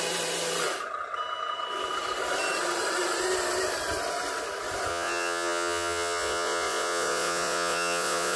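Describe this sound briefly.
Small electric motors and gearboxes of radio-controlled model trucks whining as they crawl through mud under load, a low hum starting and stopping with the throttle and a wavering whine over a steady hiss.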